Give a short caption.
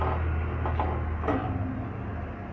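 Metal tongs clicking and knocking against a gas stove's burner and pan support while a finger millet roti is turned over the open flame, over the burner's steady low rush. The clicks come irregularly.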